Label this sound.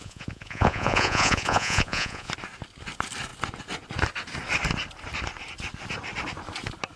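footsteps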